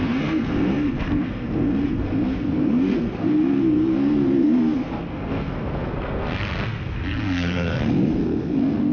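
Kawasaki 450 single-cylinder four-stroke motocross engine under way, its pitch rising and falling repeatedly with the throttle through the turns and down the straight, over steady wind noise on the on-board camera. A higher-pitched engine sweep rises and falls about two-thirds of the way through.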